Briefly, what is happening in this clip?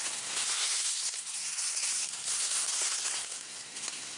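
Dry leaves and grass rustling and crunching, with scattered sharp crackles, as someone moves through the undergrowth.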